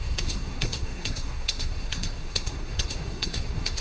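Regular paired clicks, a little over two a second, steady in pace, over a low steady hum.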